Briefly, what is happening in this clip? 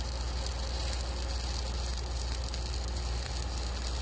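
Stick-welding arc from a 1/8-inch Lincoln Excalibur 7018 rod at about 126 amps, crackling and sizzling steadily as a bead is run on a steel angle clip. A steady low hum runs underneath.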